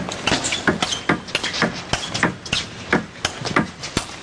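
Table tennis ball hit back and forth in a fast topspin-to-topspin rally: sharp clicks of the ball on the rackets and on the table, about three or four a second.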